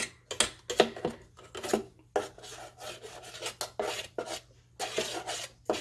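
Metal spoon scraping and stirring pancake batter in a stainless steel stand-mixer bowl: irregular rasping scrapes against the bowl's sides, with a few light knocks of metal on metal.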